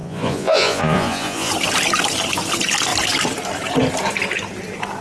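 Kitchen sink faucet running, water splashing into the sink basin with a steady hiss that starts about a second in and eases off near the end.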